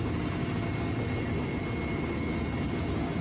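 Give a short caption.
Steady helicopter engine and rotor noise during an airlift evacuation.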